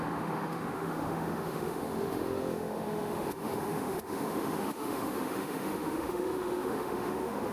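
Truck engine running with road noise, a steady drone with a few faint clicks near the middle.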